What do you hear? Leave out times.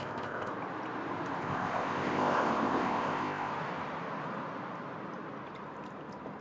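Brook water trickling and splashing around hands working in the shallows, with a few sharp knocks.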